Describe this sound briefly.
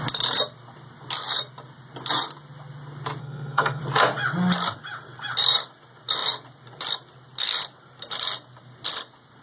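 Ratcheting wrench clicking as it tightens a tractor's muffler bolt.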